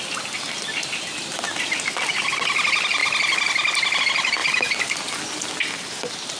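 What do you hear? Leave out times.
Spring rain falling around a forest pond: a steady light patter with scattered big drops tapping sharply now and then, the loudest sounds.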